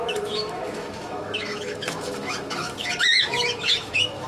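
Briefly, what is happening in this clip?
Budgerigars chirping in short, high calls.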